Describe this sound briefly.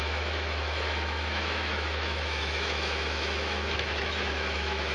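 Prentice 210E log loader's diesel engine running steadily under load as it works the boom, with a low, even hum.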